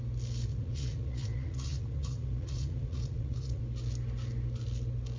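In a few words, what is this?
safety razor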